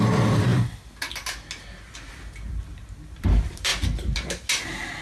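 A steel tape measure being handled: a short rustling noise at the start, then scattered clicks and knocks, one low knock the loudest, as the tape blade and its case are moved about against a metal-framed flood light.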